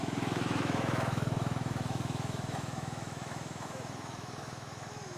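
A motor vehicle's engine running, with a fast, even low pulsing. It grows louder to a peak about half a second in, then slowly fades as it passes.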